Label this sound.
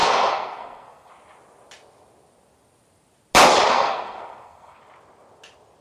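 pistol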